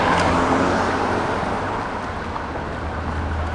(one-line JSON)
{"title": "Rijeka, Croatia - Intro Outro 2017 - BEWARE LOUD AT 2:45min", "date": "2016-12-31 19:25:00", "description": "Just walking through town on last day of 2016.\nRadio Aporee 10 years celebration :)", "latitude": "45.33", "longitude": "14.44", "altitude": "15", "timezone": "GMT+1"}